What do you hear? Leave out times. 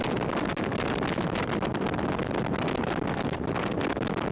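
Jeep CJ7 driving at speed on a dirt road: steady, loud wind rush buffeting the outside-mounted microphone, mixed with engine and tyre noise.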